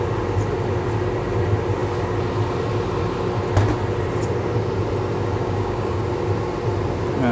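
Steady hum of a ventilation fan running, with a few fixed tones in it. A single sharp click about three and a half seconds in.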